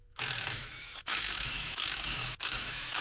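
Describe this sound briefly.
Ratchet wrench working fasteners.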